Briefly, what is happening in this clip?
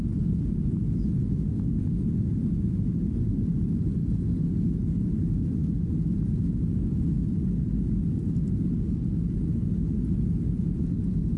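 Jet airliner's engines and wheels on the runway during the take-off roll, heard from inside the passenger cabin: a steady, loud, low rumble.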